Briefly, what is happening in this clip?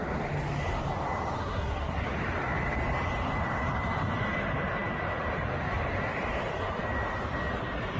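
Jet airliner passing.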